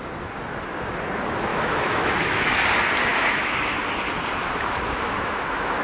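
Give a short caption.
Mitsubishi F-2 fighter's single F110 turbofan running as the jet manoeuvres, a continuous roar that swells and fades with the aircraft's distance and heading.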